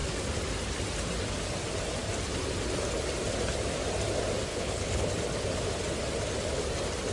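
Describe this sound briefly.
Steady rain, a dense even hiss.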